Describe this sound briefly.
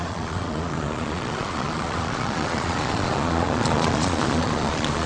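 Steady street traffic and vehicle noise.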